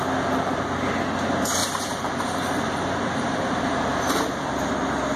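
Motorized parking-garage roll-up door operator running with a steady mechanical hum as the door is worked from its wall control, with a sharp click about two seconds in and again near the end.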